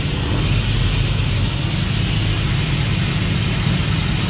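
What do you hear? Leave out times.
Homemade stone-dressing machine grinding a rough stone with a gang of angle-grinder cutting discs on a belt-driven shaft.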